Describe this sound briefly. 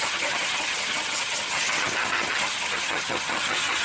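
Hose-type pet grooming blower (forced-air dog dryer) running on its lowest setting, a steady rush of air that dips and swells a few times as the nozzle is moved over the wet dog's coat.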